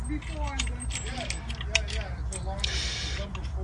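Light metallic clicks and rattles of a battery shunt and its brass terminal hardware being handled and set against a plywood panel, with a brief hiss about three seconds in.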